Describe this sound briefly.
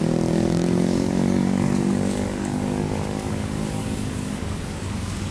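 A motor vehicle engine running close by.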